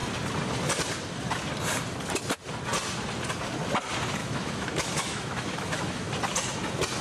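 Armstrong 6 HP single-cylinder, hopper-cooled hit-and-miss engine running close by: a steady mechanical clatter with sharp firing bangs at uneven intervals, as the governor lets it fire only when it slows.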